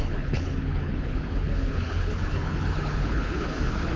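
A parked VDL tour coach's diesel engine idling, a steady low rumble. Two short sharp sounds about half a second apart cut in near the start.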